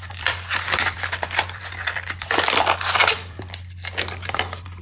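Packaging being handled and torn open to unwrap a small metal figure: a run of clicks and crinkling, with a longer stretch of crinkling and tearing about halfway through.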